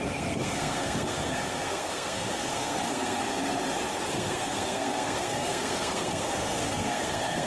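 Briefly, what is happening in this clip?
Passenger train of I11 coaches rolling past close by, a steady rumble of wheels on rail.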